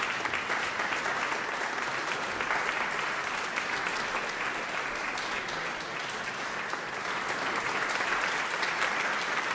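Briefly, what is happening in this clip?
Audience applauding in a concert hall.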